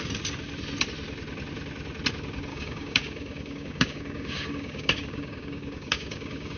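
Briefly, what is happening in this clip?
Dump truck engine idling steadily.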